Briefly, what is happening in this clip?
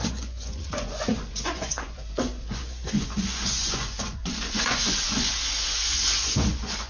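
Large cardboard box being handled and slid off a polystyrene-packed computer: scattered knocks and rustles of cardboard.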